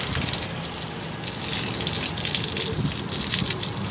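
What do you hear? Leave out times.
A steady hum.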